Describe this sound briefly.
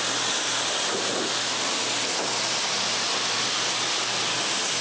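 High-pressure wand of a self-serve car wash spraying water into a pickup truck bed: a loud, steady hiss of spray with a steady low hum underneath.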